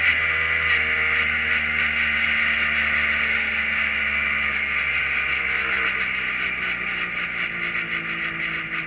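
Kohler engine of a Prototype 1 race car running at low revs in first gear, its note slowly dropping as the car slows, under a steady hiss from the wet track.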